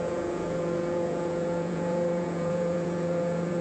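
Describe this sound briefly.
Hydraulic metal scrap baler running, a steady multi-pitched hum from its hydraulic power unit.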